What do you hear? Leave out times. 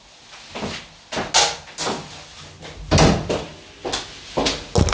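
Irregular knocks, thuds and rubbing from a phone being handled and covered close to the microphone, with a door being worked at its handle and shut.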